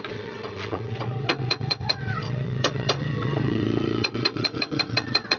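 An engine runs nearby, its drone swelling louder for a few seconds and then easing off. Sharp metallic taps sound throughout, coming quickly, about five a second, near the end.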